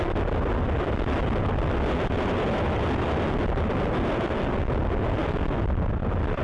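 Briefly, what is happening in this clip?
Freight train passing right beside a ground-level camera: a loud, steady rumble of wheels and cars with wind buffeting the microphone.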